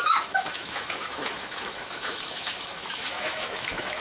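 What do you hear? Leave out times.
Black giant schnauzer puppies lapping milk from a shallow pan, a busy patter of small wet clicks from several tongues at once.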